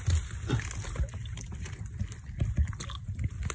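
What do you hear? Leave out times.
Irregular light rustling and crackling close to the microphone, like grass and stems being brushed.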